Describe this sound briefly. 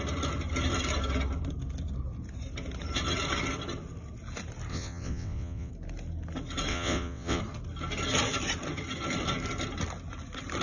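A pet hamster scratching and rasping at its cage, a scratchy rasp in long stretches broken by short pauses.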